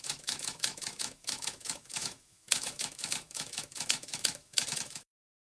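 Typewriter typing: a fast run of key clacks, with a short pause about two and a half seconds in, stopping just after five seconds in.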